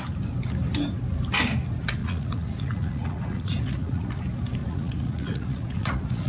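Raw chicken skin being peeled off a leg by hand: faint, irregular wet squishing, with a sharper click about one and a half seconds in and again near the end, over a steady low room hum.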